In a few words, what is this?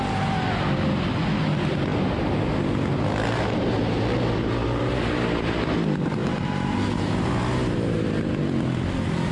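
motorcycle engine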